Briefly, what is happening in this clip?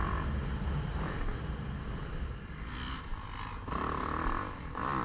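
Yamaha YZ450F's 450 cc single-cylinder four-stroke engine revving up and easing off again and again as the dirt bike is ridden hard around a motocross track, with wind buffeting the helmet-mounted microphone.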